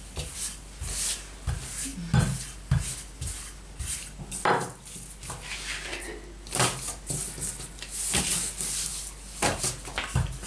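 Wooden rolling pin rolling out dough on a table: repeated rubbing swishes with irregular wooden knocks as the pin is set down and picked up, the sharpest about four and a half seconds in.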